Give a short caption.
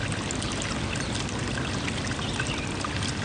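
A steady rushing hiss like running water, with faint short high chirps scattered through it.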